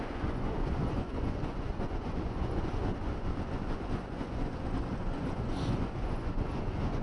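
Wind rushing over the microphone of a Yamaha Majesty C big scooter cruising at highway speed, with engine and road noise underneath.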